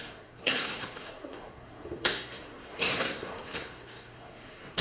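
Poker chips clicking and clattering as a player handles his stack at the table: five or so sharp clicks spaced about a second apart, two of them trailing into short rattles.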